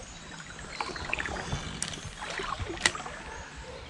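Shallow stream water sloshing and trickling, with two sharp clicks about two and three seconds in.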